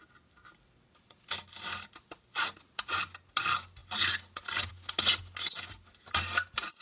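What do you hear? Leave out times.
Rusty sheet-metal parts of an old ROYALUX hurricane oil lamp being handled.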